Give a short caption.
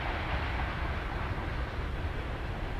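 Freight train running past: a steady rumble of wagon wheels on the rails, with a hiss that fades gradually as the train draws away.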